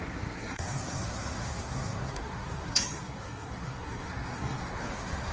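Steady traffic noise with a low hum that comes and goes. A single sharp click with a short high ring about two and a half seconds in.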